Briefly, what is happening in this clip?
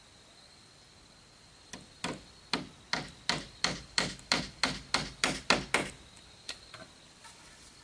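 Hammer nailing a wooden frame together. A few spaced taps come first.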